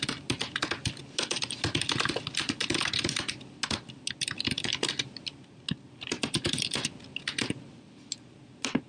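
Typing on a computer keyboard: fast runs of key clicks broken by short pauses, thinning to a few single keystrokes near the end.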